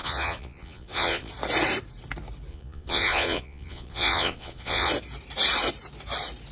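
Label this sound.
knife cutting paper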